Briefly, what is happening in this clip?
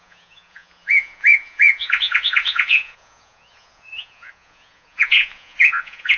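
A bird chirping in short phrases of quick, evenly repeated high notes.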